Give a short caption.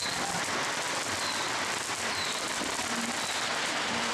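Dense, continuous crackle of many firecrackers going off in the street, a steady rattle like heavy rain.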